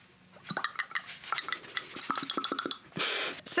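Small heart-shaped glass jar clinking and tapping as it is handled and set down, a string of light clicks and short clinks.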